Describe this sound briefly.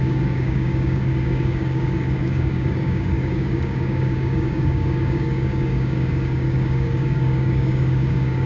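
Steady cabin noise inside a Boeing 787-8 taxiing with its engines at idle: a low drone with a fainter steady whine above it.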